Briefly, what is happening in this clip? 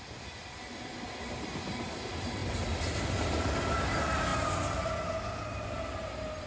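Freight train of covered hoppers and tank cars rolling past close by, a steady rumble with wheels clacking over the rail joints.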